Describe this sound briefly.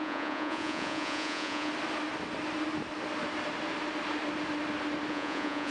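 PKP EP08 electric locomotive hauling passenger coaches past at low speed, with a steady hum from the locomotive over the rumble of wheels on rail.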